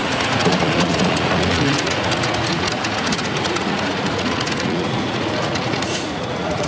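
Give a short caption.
HO scale model trains rolling across the layout's double track: a steady running noise with rapid, dense clicking of the small wheels over the rails as locomotives and wagons pass.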